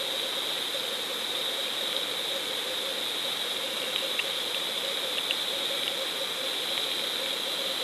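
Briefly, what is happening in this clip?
Steady hiss with a high thin whine from an underwater GoPro recording inside its waterproof housing.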